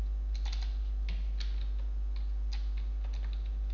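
Computer keyboard keystrokes: about a dozen separate key clicks at an uneven pace, as characters of a command are deleted with the keys. A steady low electrical hum runs underneath.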